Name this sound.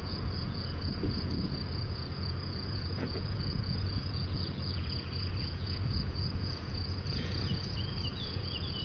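cricket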